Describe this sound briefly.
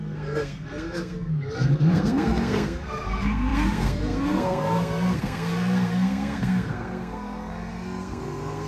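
Supercharged, straight-piped BMW M3 E90 V8 heard from inside the cabin, revving up and falling back again and again through the gears, its pitch rising and dropping with each pull.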